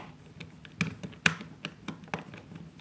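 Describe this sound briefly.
Screwdriver tip clicking and scraping against the small screws in a Philips HQ7340 shaver's plastic head housing as they are worked loose: a run of irregular light clicks, with a few sharper ones.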